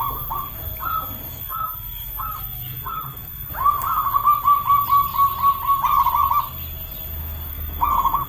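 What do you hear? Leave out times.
Local zebra dove (perkutut) singing its big-voiced coo: a few short opening notes.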